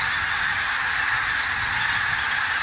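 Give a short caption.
A huge flock of greater white-fronted geese and bean geese in flight, calling all at once: a dense, steady din of countless overlapping honking calls, with a low rumble beneath.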